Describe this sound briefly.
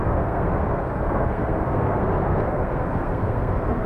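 Lava fountain jetting from an erupting volcanic crater at Fagradalsfjall: a steady rushing rumble.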